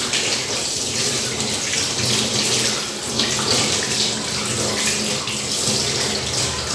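Kitchen tap running steadily into a sink, the water splashing over hands being rinsed and rubbed under the stream.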